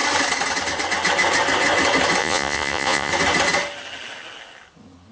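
Ozito reciprocating saw with a bimetal demolition blade cutting dry into a cast aluminium alloy wheel rim at slow speed, a loud, fast-stroking rattle of blade against metal. It stops abruptly about four seconds in as the saw is lifted out, judged to need a few more revs than the slow setting.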